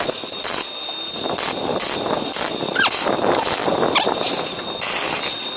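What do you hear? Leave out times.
MIG welder tack-welding a mild steel exhaust pipe to a stainless steel muffler: a run of short, irregular crackling arc bursts with brief pauses between, and a few squeaky chirps among them.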